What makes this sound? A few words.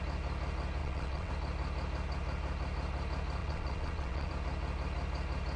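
engine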